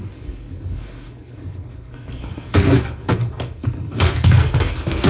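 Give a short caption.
Handling noise from a ring light on its stand being adjusted.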